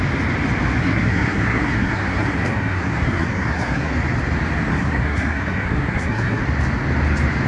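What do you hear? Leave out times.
Steady city road traffic: cars passing on a nearby street.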